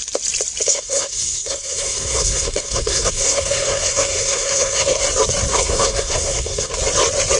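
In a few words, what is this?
frying food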